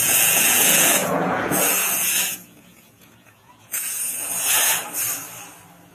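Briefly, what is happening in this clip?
Hot steel machete blade being quenched in a trough of water, hissing and sizzling as it is dipped, in repeated bursts with short pauses between them.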